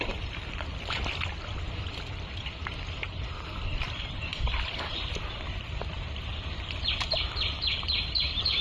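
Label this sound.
fish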